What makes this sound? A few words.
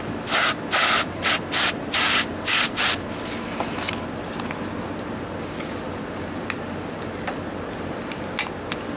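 airbrush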